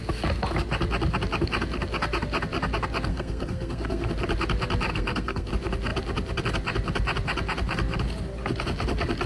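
A wooden stylus scratching the black coating off a scratch-art board in rapid, short strokes, making a fast, steady scratching, with one sharper click near the end.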